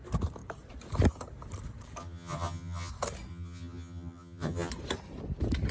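Irregular knocks, clicks and rubbing from a phone camera being handled, over a low rumble.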